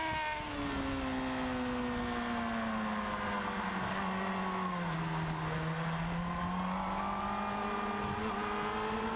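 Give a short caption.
Kawasaki ZX-10R inline-four engine, heard from on board at track speed, with wind rushing over the fairing. The revs rise and fall continuously.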